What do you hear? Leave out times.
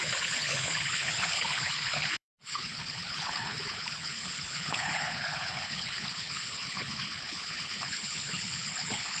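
Field ambience of a steady, high-pitched insect chorus with faint, scattered animal calls.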